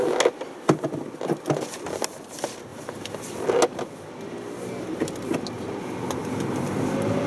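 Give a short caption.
Inside the cabin of a 2000 Toyota Yaris with a 1.3-litre VVT-i four-cylinder engine and sports exhaust, driving through town: the engine note rises and falls several times as the car accelerates and eases off. Several sharp knocks and rattles from the car's interior and the road come through over it.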